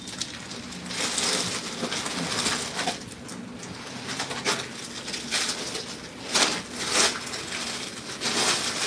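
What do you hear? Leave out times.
Cloth rustling in irregular bursts as suit fabric and a printed shawl are handled and shifted.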